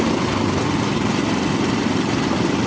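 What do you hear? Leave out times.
Engine-driven sugarcane juice crusher running steadily as cane is fed through its rollers.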